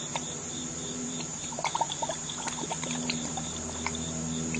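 Crickets chirping steadily, about four pulses a second, over a low steady hum, with a cluster of sharp clicks and taps about two seconds in as a bottle of Texas Pete hot sauce is handled and poured over a metal bowl.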